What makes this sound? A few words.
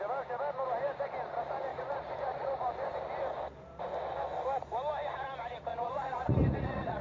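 explosion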